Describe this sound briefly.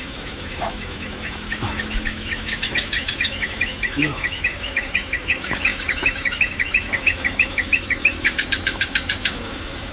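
Insect chorus.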